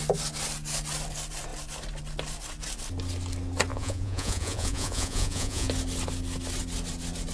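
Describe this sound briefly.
A paintbrush scrubbing paint onto the wooden frames and planking of a boat's hull.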